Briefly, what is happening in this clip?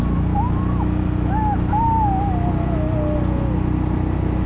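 Kawasaki Mule 3010's carbureted V-twin engine running at a steady speed under way, freshly tuned with its carburetor cleaned and idle adjusted, with wind noise in the open cab.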